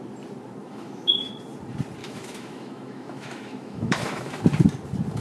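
A single short, high squeak about one and a half seconds in, then rustling and scuffling with a few light thumps in the last two seconds as kittens scramble among bags and cables.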